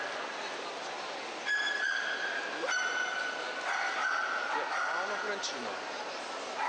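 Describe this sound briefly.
Dogs yapping and whining again and again, each cry a short held high note, over a constant hubbub of crowd chatter in a large hall.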